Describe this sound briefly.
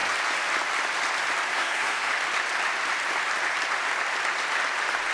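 A large audience applauding.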